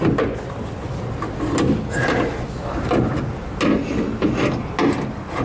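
Plastic push-pin fasteners being squeezed with needle-nose pliers and popped loose from a plastic wheel-well trim piece. Irregular clicks and knocks, with plastic scraping and rubbing in between.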